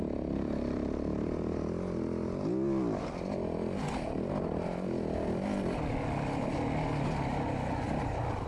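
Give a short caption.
Yamaha WR450F's 450 cc single-cylinder four-stroke engine under way. Its revs rise and fall again and again as the throttle is worked.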